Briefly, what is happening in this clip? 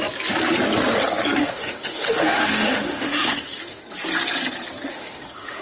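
Cast-iron hand pump being worked, water gushing from its spout into a metal pot.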